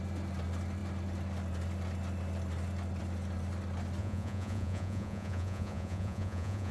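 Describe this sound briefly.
Farmall 656 tractor engine running steadily at a constant speed, with a deep, even drone.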